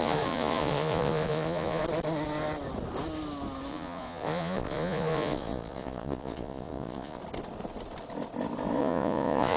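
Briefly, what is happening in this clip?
Suzuki RM250 two-stroke motocross engine ridden hard, its pitch climbing and dropping again and again as the throttle is worked and gears are changed.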